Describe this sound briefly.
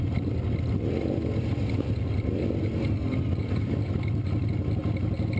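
Motorcycle engine running steadily at low parade speed, heard close up from on board the bike.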